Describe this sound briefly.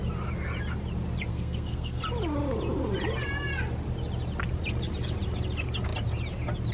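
A flock of young chickens cheeping and clucking, with many short, high calls scattered throughout and a few quick rising-and-falling call series. A steady low hum runs underneath.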